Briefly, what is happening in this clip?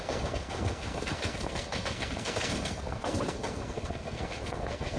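Passenger train running, heard from an open coach window: wheels clattering on the rails over a steady rumble.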